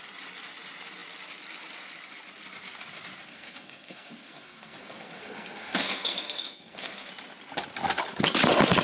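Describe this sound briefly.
Motorised Lego train running along plastic track, a steady whirr that slowly grows louder.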